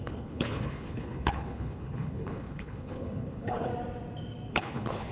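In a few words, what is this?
badminton racket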